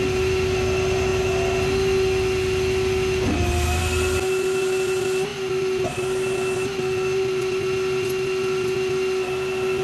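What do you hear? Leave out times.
A steady mechanical whine over a low rumble.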